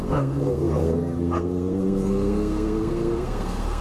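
KTM Duke 200's single-cylinder engine pulling in gear, its pitch rising slowly for about three seconds, then dropping as the throttle is eased near the end.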